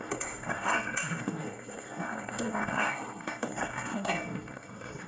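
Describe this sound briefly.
Steel spoon clinking against a metal kadai of simmering chicken and potato curry.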